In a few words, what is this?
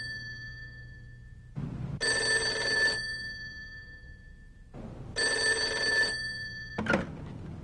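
telephone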